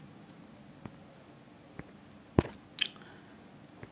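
A quiet room with four short, faint clicks spread about a second apart; the loudest comes about two and a half seconds in.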